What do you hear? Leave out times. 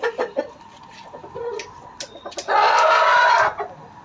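Lakha Aseel rooster clucking in short, quick notes in two runs.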